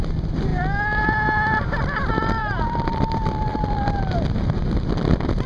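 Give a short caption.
Roller-coaster riders screaming, several long high screams one after another, the last falling in pitch. Underneath is a steady low rush of wind and ride noise from the moving train.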